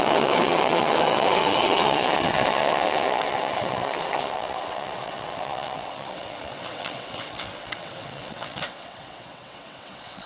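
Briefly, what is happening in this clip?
A Class 156 diesel multiple unit approaching and passing.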